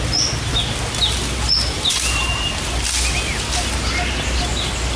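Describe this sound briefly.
Small birds chirping and calling throughout. In the latter half one bird gives a long run of quick repeated notes. A few sharp knocks stand out.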